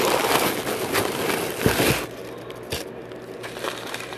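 Packaging and tissue paper crinkling and rustling close to the microphone, mixed with handling noise as the phone is moved and set down. It starts with a knock, rustles loudly for about two and a half seconds, then goes quieter with a few light clicks.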